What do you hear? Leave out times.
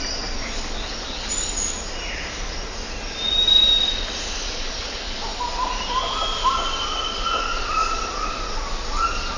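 Several birds calling and singing over a steady background hiss.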